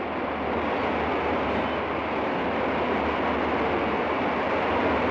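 A loud, steady rushing rumble with no clear pitch, rising slightly in level partway through.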